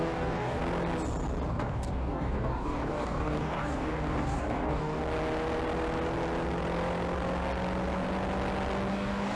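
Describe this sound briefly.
In-car sound of a Mini John Cooper Works Coupe race car's turbocharged four-cylinder engine at racing pace, loud and steady.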